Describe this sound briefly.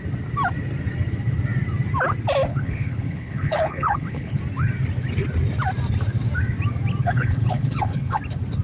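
Francolins giving soft calls: many short chirping notes, scattered and irregular.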